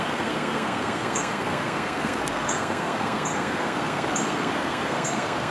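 A small bird giving a short, high chirp about five times, every second or so, over a steady outdoor hiss.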